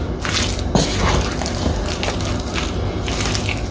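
Spoon stirring a thick, wet boiled-fruit cake mixture of dried fruit, pineapple, flour and egg in a stainless steel saucepan: faint, irregular squelching with small clicks, and a slightly louder knock about a second in.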